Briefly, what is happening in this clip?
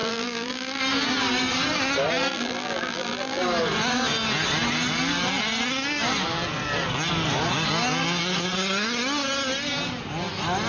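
Several 5th-scale RC off-road race trucks with small two-stroke gas engines revving up and down together, their pitches rising and falling over one another.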